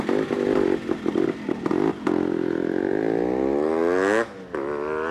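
Yamaha RX135's single-cylinder two-stroke engine on a test ride. It runs choppily at low revs for about two seconds, then accelerates with a steadily rising note. The revs drop suddenly at a gear change about four seconds in, then climb again.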